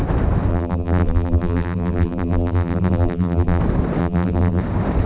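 Wind rushing over the microphone of a camera carried by a road cyclist riding along, a steady low rumble with no let-up.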